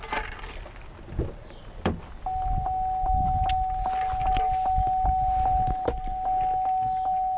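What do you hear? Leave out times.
Chevy Tahoe's door-open warning chime.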